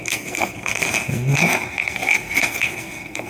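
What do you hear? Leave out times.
Paper red envelope crinkling and rustling as it is handled and pulled open by hand, a run of small irregular crackles.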